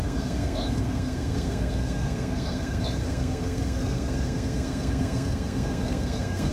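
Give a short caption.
Freight train running at speed heard from the locomotive cab: a steady low rumble of wheels and running gear on the rails, with a constant hum and faint short high chirps scattered throughout.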